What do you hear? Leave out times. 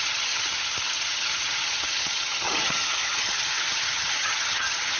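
Okra, shallots and tomato sizzling in hot oil in a metal kadai, with a few light clicks of a wooden spatula stirring against the pan.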